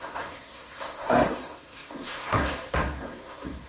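Dull thumps and knocks of bread dough and tools being handled on a greased work table, the loudest about a second in and a few more near the middle.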